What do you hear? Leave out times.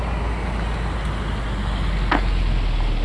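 A motor vehicle driving past on the street.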